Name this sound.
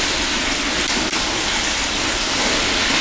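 ambient noise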